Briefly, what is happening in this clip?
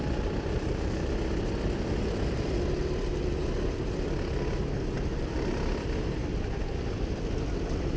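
Go-kart engine running hard, heard from on board the kart.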